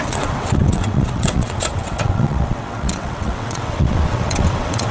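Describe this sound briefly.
Scattered metallic clicks and light rattles from hands working on a Tecumseh H30 small engine, over an uneven low rumble of wind on the microphone.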